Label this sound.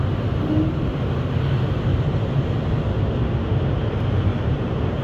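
road traffic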